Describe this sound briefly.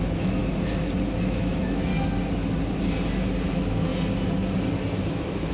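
Steady mechanical hum and rumble heard from inside an enclosed Ferris wheel capsule as the wheel turns.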